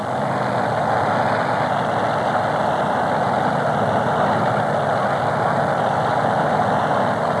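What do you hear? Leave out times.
Heavy modified pulling tractor's bank of supercharged engines idling steadily after its pull.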